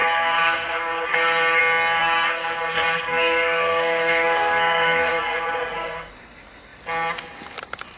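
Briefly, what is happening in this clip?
Diesel-style air horn from the sound system of a garden-scale model switcher locomotive.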